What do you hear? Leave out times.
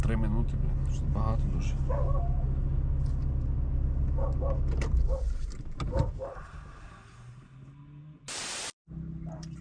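Car engine idling steadily, heard from inside the cabin.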